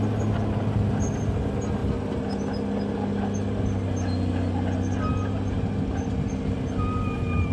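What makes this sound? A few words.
bulldozer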